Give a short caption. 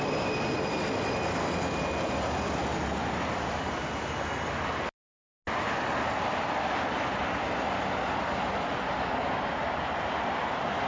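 Steady road traffic noise of cars and trucks driving through.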